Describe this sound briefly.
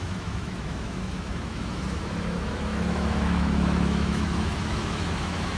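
Road traffic going by: a steady rumble of passing engines.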